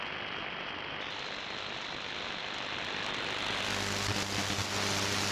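Shortwave AM static and hiss from an RTL2832 software-defined radio with a Ham It Up upconverter, tuned between broadcast stations around 15 MHz. About three and a half seconds in, a steady low hum joins the hiss.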